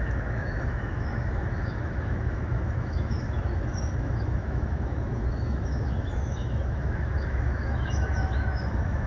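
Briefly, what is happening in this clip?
A steady low rumble of outdoor noise.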